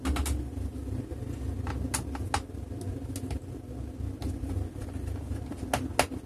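Scattered light clicks and taps of hands handling a plastic laptop base and working at its rubber foot, about nine in all and loudest near the end, over a steady low hum.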